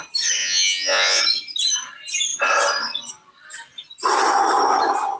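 A person breathing hard in about four loud, breathy exhalations during a strenuous static hold with arms held out sideways.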